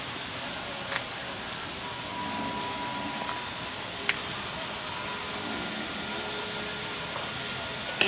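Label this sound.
background noise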